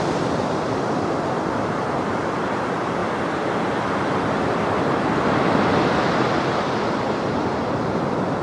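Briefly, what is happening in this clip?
Sea surf breaking on the shore: a continuous wash of waves.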